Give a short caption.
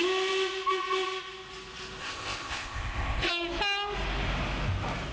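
A hiss.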